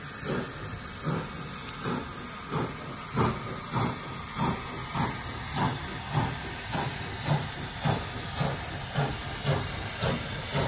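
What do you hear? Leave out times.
USATC S160 2-8-0 steam locomotive No. 5820 hauling a train of coaches.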